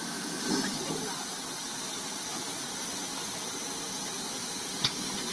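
Steady hiss of steam escaping around the front end of the GWR 2-6-2T prairie tank locomotive 4555, with a single sharp click about four and a half seconds in.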